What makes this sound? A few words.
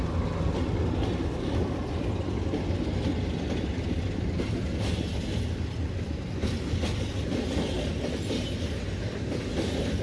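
freight train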